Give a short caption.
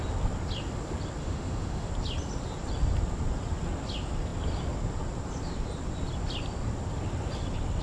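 Outdoor ambience.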